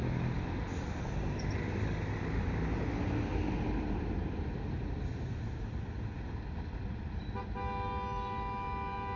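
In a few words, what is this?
traffic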